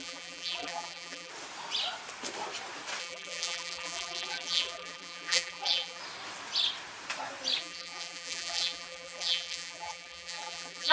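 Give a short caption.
Hens clucking now and then in a backyard, with occasional sharp knocks and short high chirps.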